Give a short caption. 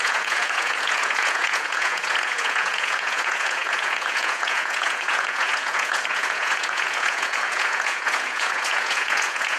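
Audience applauding continuously and steadily, a dense patter of many hands clapping.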